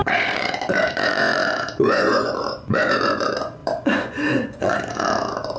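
A woman burping loudly again and again, a string of separate pitched burps coming about once a second.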